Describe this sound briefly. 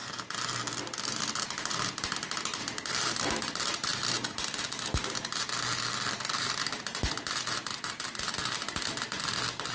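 Welding a new steel exhaust pipe.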